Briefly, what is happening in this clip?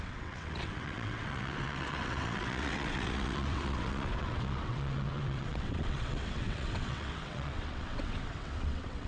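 Road traffic on a city street: a vehicle passing close.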